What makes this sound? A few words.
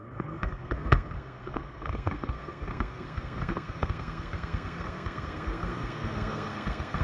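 snowmobile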